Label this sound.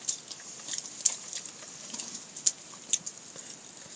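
dog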